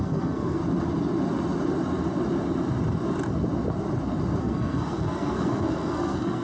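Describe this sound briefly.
Heavy container truck's diesel engine running as the truck drives slowly over a rough, potholed dirt road.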